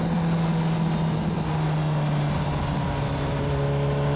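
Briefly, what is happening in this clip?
2008 Honda CBR1000RR inline-four engine running hard on track, heard from onboard: the revs climb and ease off repeatedly.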